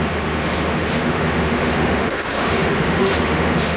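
A single sharp clink of a kitchen utensil or dish being handled about two seconds in, with a few faint small knocks around it, over a quiet kitchen background.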